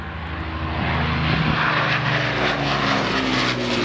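The twin Rolls-Royce Merlin V12 piston engines of a de Havilland Mosquito on a low pass, growing louder over the first second or so as the aircraft closes in, then staying loud and steady as it passes near.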